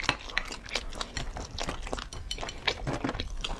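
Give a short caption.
Close-miked chewing and crunching of cooked cat's eye sea snails, with many sharp clicks throughout as the shells are handled and the meat is bitten.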